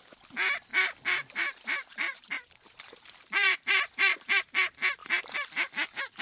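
Loud hen-mallard-style quacking in two descending runs of about ten quacks each, roughly four a second. Each run starts loudest and tapers off, the pattern of a hen mallard's decrescendo call.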